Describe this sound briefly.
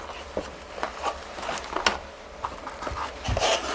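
Light handling sounds from glass eyes and their tray being touched and moved.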